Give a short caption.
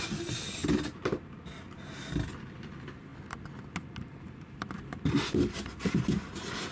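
Cardboard box and polystyrene foam spacer blocks being handled, scraping and rubbing against each other with scattered knocks and clicks, in two long stretches with a quieter pause between.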